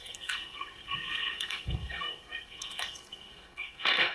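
Small clicks and scrapes of fingers working a battery out of the metal spring-clip holder of a wireless PIR motion sensor. A dull low knock comes about two seconds in, and a louder brief knock and rustle near the end.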